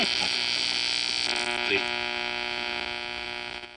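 Riptunes RACR-510BTS boombox's AM radio being tuned: a faint voice at first, then a steady humming whine of interference that shifts pitch about halfway and fades out near the end, as the radio picks up little.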